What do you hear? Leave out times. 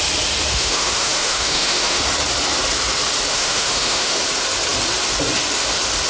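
A pan of fish kofta curry sizzling steadily on the stove.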